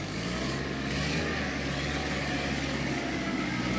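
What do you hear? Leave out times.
A jeep's engine revving hard as it drives through deep mud, its note rising and falling with the throttle.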